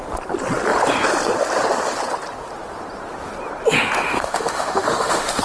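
A hooked coho salmon thrashing in shallow river water as a landing net sweeps it up, the splashing getting suddenly louder about three and a half seconds in.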